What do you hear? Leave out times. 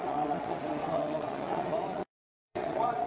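Several people's voices talking over each other in a crowded room, at a steady level.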